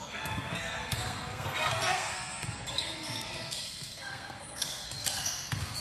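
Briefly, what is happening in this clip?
A basketball bouncing on a hardwood gym floor during live play, with players' voices calling out across a large sports hall.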